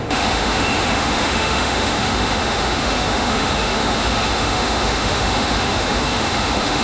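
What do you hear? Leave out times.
Scania R truck's diesel engine running, heard from the cab.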